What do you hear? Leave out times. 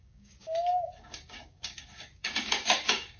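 Metal clicking and rattling of a roller chain and steel sprocket being handled and fitted into a snowmobile chaincase.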